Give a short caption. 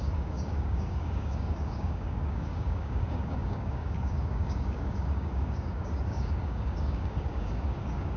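Steady outdoor ambience, mostly an even low rumble, with faint short high chirps scattered through it.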